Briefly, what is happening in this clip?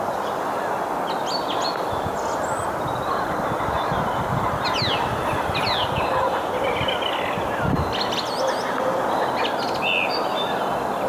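Winter dawn chorus before sunrise: several birds calling and singing in short, overlapping phrases over a steady low rushing background.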